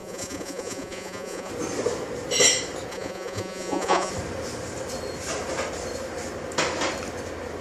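Dishes and cups clinking and knocking as they are handled, over a steady hum. The sharpest clink comes about two and a half seconds in, with a few lighter knocks after it.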